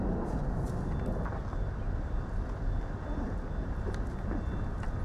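Road traffic noise: a steady low rumble, with a few faint clicks.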